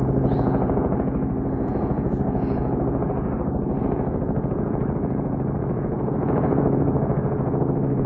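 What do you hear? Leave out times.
Robinson R44 helicopter flying past overhead.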